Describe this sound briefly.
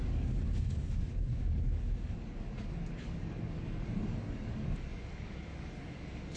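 Inside a city bus.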